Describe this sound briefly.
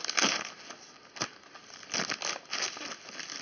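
A clear plastic blister pack crinkles and crackles in irregular bursts as it is pulled open by hand.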